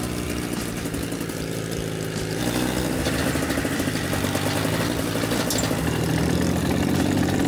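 Motorcycle engine running at low, steady revs while riding slowly over rough ground. The engine note steps up about two seconds in and grows a little louder toward the end.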